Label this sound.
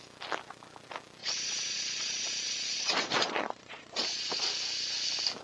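hiss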